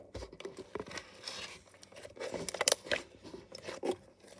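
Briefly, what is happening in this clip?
Thick slime being kneaded, squeezed and stretched by hand, giving irregular sticky clicks and small pops of trapped air.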